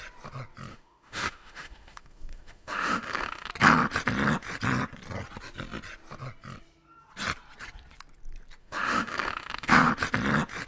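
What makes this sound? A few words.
dog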